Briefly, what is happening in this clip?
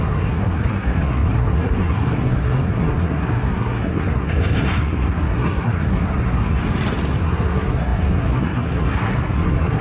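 Steady road and engine rumble inside a moving car, with several short vehicle horn honks from surrounding traffic.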